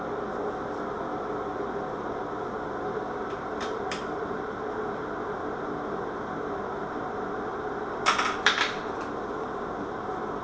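Steady fan-like hum, with a couple of light clicks about three and a half seconds in and a quick, louder cluster of clicks around eight and a half seconds in, from handling the metal vanity light fixture and its parts.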